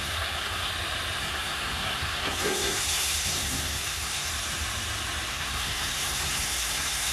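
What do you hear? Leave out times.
Steady hiss of steam from a Robert Stephenson & Hawthorns 0-4-0 saddle tank steam locomotive standing in steam, its safety valves blowing off. The hiss shifts in strength a few times.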